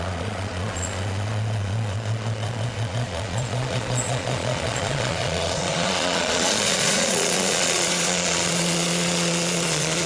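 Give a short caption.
Pro stock semi truck's diesel engine pulling a weight sled.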